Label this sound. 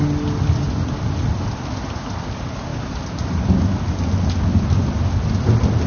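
rain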